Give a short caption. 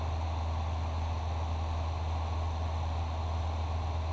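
Cessna 172SP's four-cylinder Lycoming IO-360 engine and two-blade propeller running steadily in flight, heard inside the cockpit as a constant low drone.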